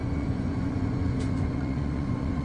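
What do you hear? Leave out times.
City bus heard from inside the cabin while driving: steady engine and road rumble with a constant hum, and a few short sharp knocks along the way.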